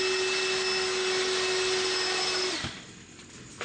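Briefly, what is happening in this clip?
Portable vacuum cleaner starting up with a rising whine, running steadily as it sucks up the mess left by milling a circuit board.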